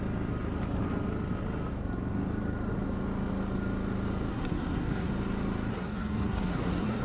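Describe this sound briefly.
Quad bike (ATV) engine running steadily while riding.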